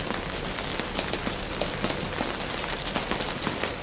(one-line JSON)
{"title": "Mooste Estonia, rain on ice on snow", "date": "2011-01-17 17:07:00", "description": "terrible weather, rain on ice on snow", "latitude": "58.16", "longitude": "27.19", "altitude": "50", "timezone": "Europe/Berlin"}